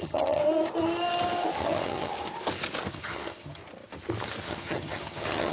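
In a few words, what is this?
chicken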